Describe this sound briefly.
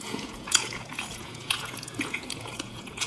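Close-miked eating: chewing and wet mouth sounds, with chopsticks clicking and tapping irregularly against ceramic plates and bowls.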